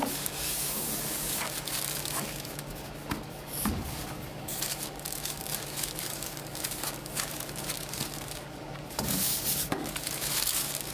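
Clear plastic bag crinkling and polystyrene foam packing pieces rubbing and scraping as they are handled, in scattered rustles and sharp crackles.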